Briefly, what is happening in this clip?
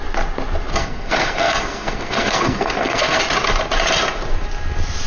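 Irregular scratching and rustling of a fabric pop-up cat tunnel as a kitten scrambles and rolls around inside it.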